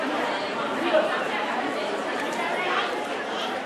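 A crowd of people talking at once, a steady murmur of overlapping voices with no one voice standing out.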